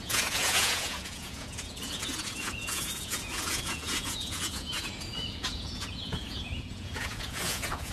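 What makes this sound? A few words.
paper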